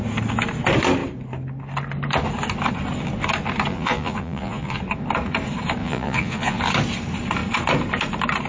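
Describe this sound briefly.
Irregular plastic clicks, knocks and rattles from hands handling a black plastic module and its ribbon cable, working it free of a large-format printer's plastic housing.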